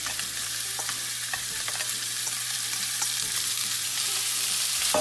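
Pork frying in oil in a pot, sizzling steadily with small crackles as sliced onion and radish cubes are tipped in and pushed about with chopsticks. A sharp knock about five seconds in.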